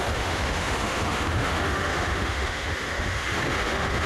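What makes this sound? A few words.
waves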